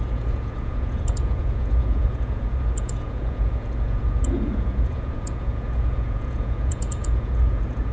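Computer mouse clicks, scattered singly and in quick pairs, with a quick run of four near the end, over a steady low hum and a faint steady whine from the recording setup.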